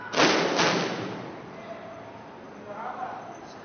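Two sharp whooshing bursts about half a second apart, a moment after the start, from a martial arts student's fast practice movements, then a fainter short sound around three seconds in.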